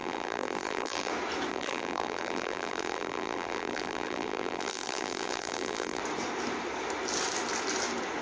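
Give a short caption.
A cardboard box being opened and a metal phone stand unwrapped from a crinkly plastic bag by hand.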